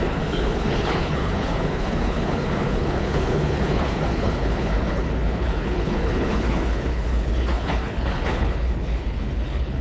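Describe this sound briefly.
New York City subway train running in an underground station, its rumble growing steadily louder.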